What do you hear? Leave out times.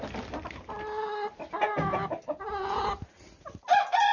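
A flock of chickens clucking and squawking in a run of short calls.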